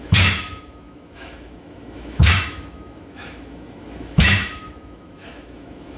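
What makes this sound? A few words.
barbell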